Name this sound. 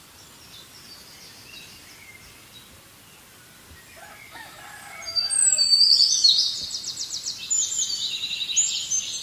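bird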